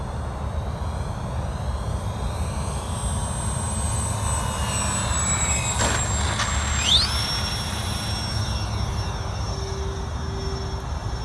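Radio-controlled model OV-10 Bronco flying a low pass: its twin motors and propellers whine, falling in pitch as it goes by, then rising sharply a little after the midpoint as it is throttled up to climb away. A steady low rumble sits underneath.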